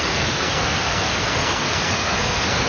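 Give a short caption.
Waterfall splashing down a rock face into its pool.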